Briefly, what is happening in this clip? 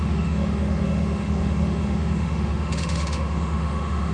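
Air-cooled flat-four engine of a VW38 Beetle prototype running steadily under way, heard from inside the car. Its pitch climbs slowly as the car gathers speed.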